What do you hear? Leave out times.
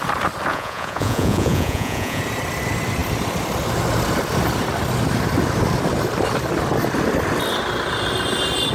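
Road traffic heard from a moving motorcycle, a steady rumble of engines and tyres.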